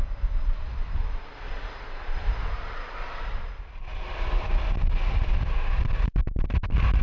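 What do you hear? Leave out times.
Jet aircraft engines running as planes taxi, heard through heavy wind rumble on the microphone.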